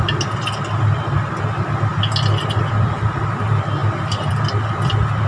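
Steel spoon pressing grated cucumber against a steel strainer, squishing out its juice, with short metal scrapes and clicks now and then over a steady low hum.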